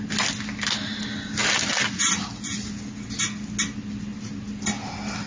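Scattered rustling, crinkling and light taps, about ten short sounds, as a tulle-trimmed cardboard craft board is handled and lifted from a table, over a faint steady low hum.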